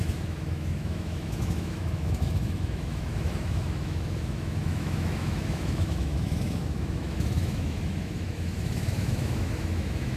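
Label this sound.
waves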